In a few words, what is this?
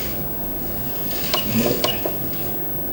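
clicks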